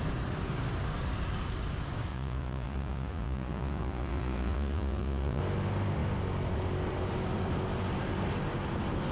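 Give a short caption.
Ride on a motorbike through city traffic: a steady, loud mix of engine, road and wind noise, with other traffic passing close by.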